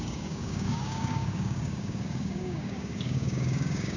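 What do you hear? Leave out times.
A motor vehicle engine running steadily close by, a low, even hum, with a few faint, short, high gliding calls over it.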